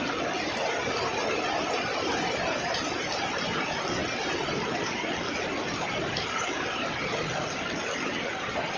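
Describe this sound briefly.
Heavy rain falling steadily on shrubs, paving and clay water jars: an even, unbroken hiss of falling and splashing water.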